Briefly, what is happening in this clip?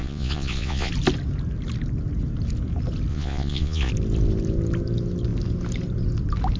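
Water splashing and trickling around a kayak.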